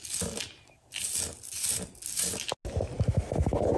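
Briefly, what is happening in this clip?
Kitchen knife dicing an onion on a plastic cutting mat.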